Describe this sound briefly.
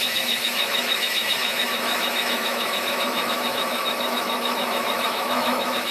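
Sieg SC3 mini lathe turning a four-jaw chuck at 200 RPM.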